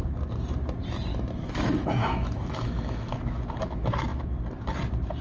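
Rustling and crinkling of paper as a small child handles a paperback book's pages and a grease-stained takeout bag, loudest about two seconds in, over a steady low hum.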